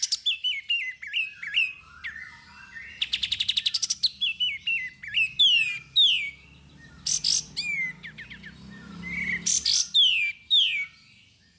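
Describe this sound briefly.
Streak-eared bulbul (kapas tembak) singing and calling.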